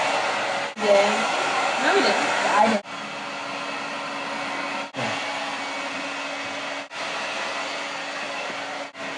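Handheld hair dryer blowing steadily on wet hair, a whooshing airflow over a low motor hum. The sound drops out briefly about every two seconds.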